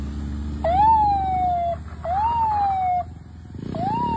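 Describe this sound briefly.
A man imitating a police siren with his voice through a handheld megaphone.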